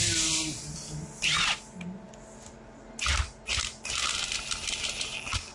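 Cordless impact tool running the rocker-shaft bolts down on a Duramax diesel cylinder head in several short bursts, the longest about a second and a half near the end. The bolts are only being run down snug with the impact, not tightened; final torque is done by hand.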